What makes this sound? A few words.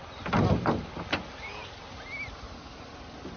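monkey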